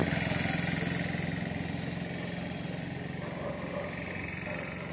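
A motor vehicle's engine running with a steady hum and hiss, dying away gradually as it moves off.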